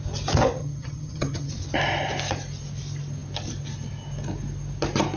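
A tarot deck being shuffled by hand: soft, irregular clicks and taps of card against card, over a steady low hum.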